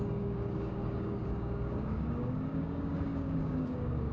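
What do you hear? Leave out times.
The Cummins ISB 5.9L diesel and Allison EP40 hybrid drivetrain of a 2006 Gillig hybrid bus running, heard from inside the cabin.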